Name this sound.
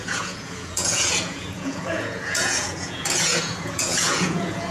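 stirring utensil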